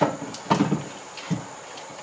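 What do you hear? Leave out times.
Irregular metal clanks and knocks as a small horizontal-shaft engine is handled and fitted onto its metal mounting plate, about a dozen sharp strikes with rustling handling noise between them.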